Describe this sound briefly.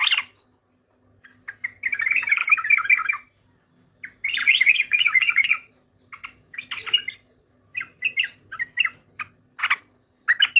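Yellow-vented bulbul singing in vigorous, repeated bursts of rapid notes.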